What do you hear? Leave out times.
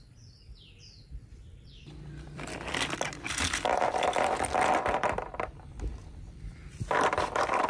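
Small plastic toy figures handled and set down on a hard tabletop: scattered sharp clicks and knocks, with several longer stretches of scraping noise.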